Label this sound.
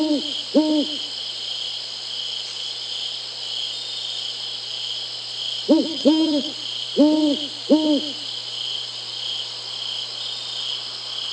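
owl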